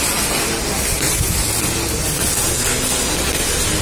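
Ground firework spraying sparks: a steady hiss with a few sharp crackles.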